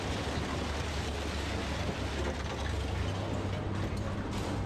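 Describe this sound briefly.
Scrap-handling machine with an orange-peel grapple working a scrap pile: a steady low machine hum under irregular crunching and clanking of scrap metal.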